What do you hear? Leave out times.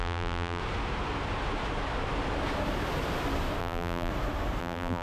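Steady, loud rush of splashing water in an indoor waterpark.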